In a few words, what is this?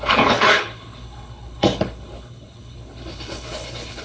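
sanding pad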